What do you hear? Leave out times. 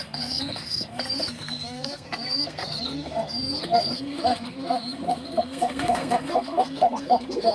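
Doves cooing in repeated low, rising-and-falling phrases, with a thin high bird chirping steadily above them.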